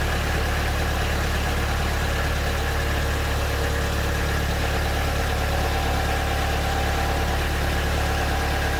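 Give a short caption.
Kubota B3150SU compact tractor's diesel engine idling steadily.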